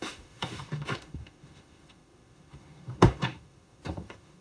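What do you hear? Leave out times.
A series of sharp knocks and clicks.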